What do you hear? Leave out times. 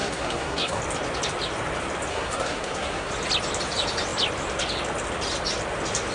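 Outdoor ambience.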